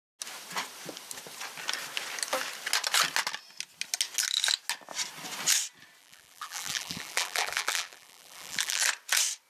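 Sig Sauer 516 rifle handled to clear a failure to feed: a run of sharp metallic clicks and clacks as the magazine comes out and the action is worked, the loudest clack about five and a half seconds in.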